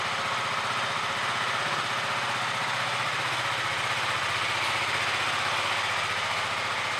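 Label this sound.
motorcycle engine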